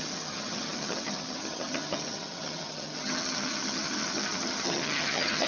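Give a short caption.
Volvo EC380DL crawler excavator's diesel engine working hard, with steel tracks clanking, as its bucket pushes a tipper truck from behind.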